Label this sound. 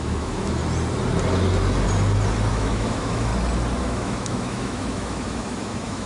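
rumble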